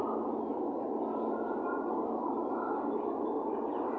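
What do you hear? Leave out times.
Steady room noise, a constant even hiss with a few faint, indistinct sounds over it.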